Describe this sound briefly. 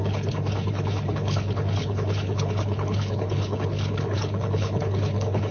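GE Profile top-load washing machine running, with a steady motor hum and many rapid irregular clicks.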